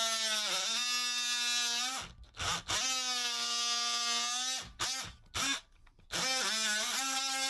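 DeWalt cordless oscillating multi-tool cutting into the end of a floor plank: a steady buzzing whine that starts and stops, three long runs with short blips between, dipping in pitch briefly about half a second in.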